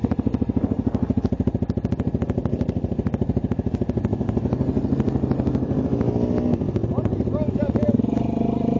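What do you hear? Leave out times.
ATV engines at low speed with a rapid, even firing beat.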